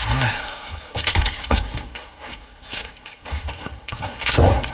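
Ceramic bowls and chopsticks clinking and clattering as they are gathered from a table and carried off, in scattered short knocks, with a louder clatter of dishes near the end.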